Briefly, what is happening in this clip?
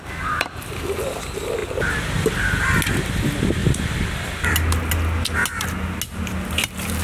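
Meat cleaver chopping mutton on a wooden log chopping block.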